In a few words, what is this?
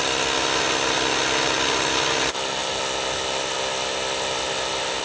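air compressor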